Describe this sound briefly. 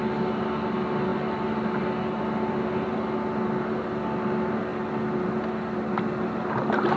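Kayak paddle strokes in the water beside a clear canoe.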